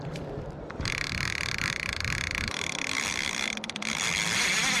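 Fly reel screaming as a hooked Atlantic salmon runs and pulls line off against nearly full drag. It starts suddenly about half a second in as a loud, fast, high buzz, dips briefly near the end, then carries on.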